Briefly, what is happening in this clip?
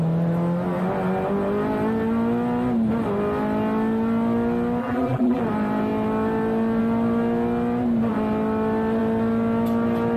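K24-swapped 1996 Honda Integra DC2 Type R four-cylinder race engine, heard from inside the car at racing speed.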